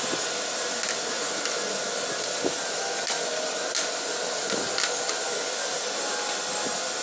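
Sharp plastic clicks and knocks from a camera tripod's head and mount being handled and fitted, about ten of them at uneven intervals, the loudest a little after two and a half and three and a half seconds in. Under them runs a steady whirring hiss.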